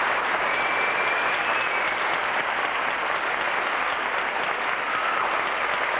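Audience applauding steadily, with a few brief high calls from the crowd over the clapping.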